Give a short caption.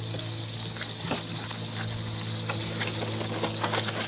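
Puppies wading and scrambling in a plastic kiddie pool: water sloshing, with scattered small splashes and patters over a steady hiss. A low steady hum runs underneath.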